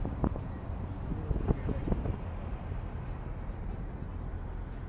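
Steady low rumble of a car driving slowly, picked up by a camera mounted outside on the roof, with a few knocks in the first two seconds.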